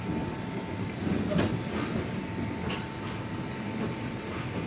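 Russian long-distance passenger train running, its wheels rumbling and clacking on the rails as heard inside a carriage, with a faint steady whine. Two sharp knocks sound in the middle.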